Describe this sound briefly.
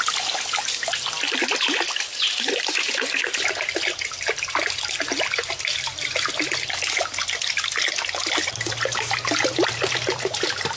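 Water trickling and splashing as it pours from a bamboo pipe onto the cups of a small water wheel and into a pond.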